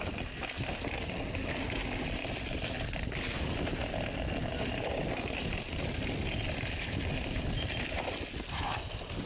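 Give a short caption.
Orbea Occam full-suspension mountain bike riding over a dirt singletrack, heard from a body-worn action camera: a continuous low rumble of rolling tyres and wind on the microphone, with the bike rattling and clicking over the rough ground.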